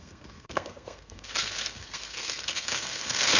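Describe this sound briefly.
Sharp taps and knocks as a cardboard gift box is handled.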